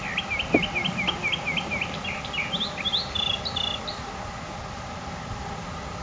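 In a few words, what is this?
bird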